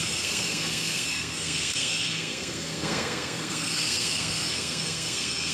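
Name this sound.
factory machinery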